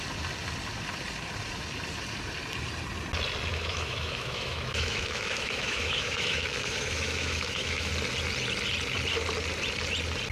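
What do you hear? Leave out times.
Food cooking in a large pot over an open wood fire.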